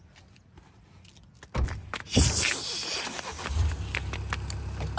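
A person getting out of a car at its open rear door: a sudden heavy thump about two and a half seconds in, then a steady low rumble.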